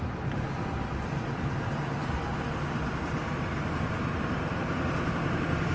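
Steady road noise heard from inside a moving vehicle's cabin: engine and tyre hum with wind, rising slightly near the end.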